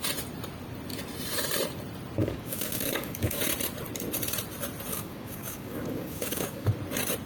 Sound effects > Other
Peeling Apples
Peeling an apple with an apple peeler
vegetable, apple, scraping, scrape, kitchen, peel, peeler, knife